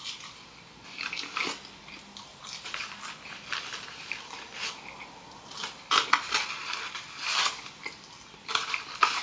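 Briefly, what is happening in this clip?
A person chewing food.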